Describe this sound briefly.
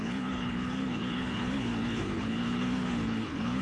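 Dirt bike engine heard up close from an onboard camera, its revs rising and falling over and over under the rider's throttle across sand and up a steep hill climb.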